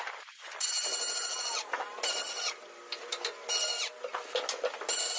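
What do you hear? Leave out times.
MIG welding on an aluminium boat frame.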